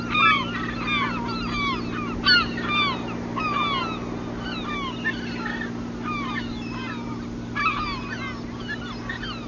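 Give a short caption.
A flock of birds calling continuously, many short down-slurred calls overlapping, over a steady low hum.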